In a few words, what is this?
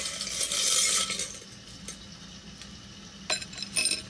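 charms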